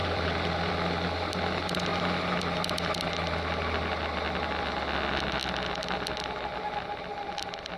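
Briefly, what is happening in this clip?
Rental go-kart engine running steadily, heard from an onboard camera on the kart, with scattered short crackles of wind and rattle on the microphone.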